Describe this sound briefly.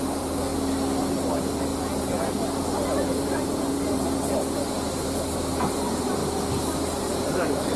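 Cab of LMS Jubilee class steam locomotive 45596 Bahamas standing with steam up. There is a continuous steady hiss and roar of steam and fire from the boiler backhead and open firebox, with a low steady hum and a steady tone underneath.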